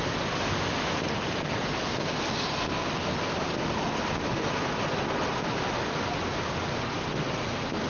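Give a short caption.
Fireworks display: a steady rushing hiss from fountain fireworks.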